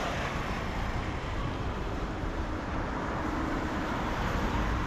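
Steady city road traffic on wet streets: an even hiss of tyres and rain over a low rumble of passing engines, with a faint engine hum around the middle.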